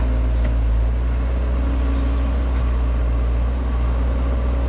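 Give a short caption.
Excavator's diesel engine running steadily under working load.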